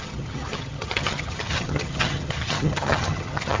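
Footsteps on dry, sandy dirt: several people walking at an uneven pace, over a low rumble.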